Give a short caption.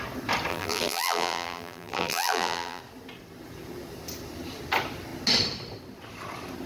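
Pneumatic wrench on a shop air line running in about seven short bursts, each spinning up and winding down, as it backs out the bolts holding the extension housing on a Chevrolet 4L60-E automatic transmission.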